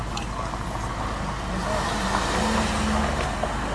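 Steady low hum of a car engine idling, heard from inside the cabin, with faint muffled voices partway through.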